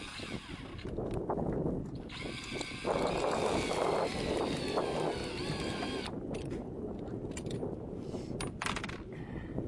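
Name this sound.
drill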